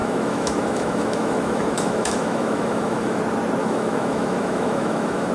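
A few laptop keyboard keystrokes in the first half, clicking over a steady hiss of background white noise.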